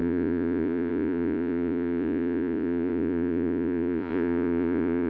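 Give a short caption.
Honda Fan 125's single-cylinder four-stroke engine running at steady high revs at speed, its intake open with the air filter removed, with wind rushing over the microphone.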